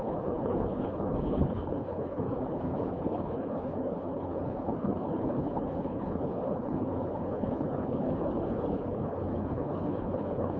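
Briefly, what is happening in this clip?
Wind rushing over the microphone and the Can-Am Spyder's Rotax three-cylinder engine droning steadily at highway speed.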